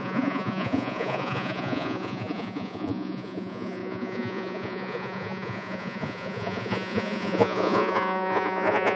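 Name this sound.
race car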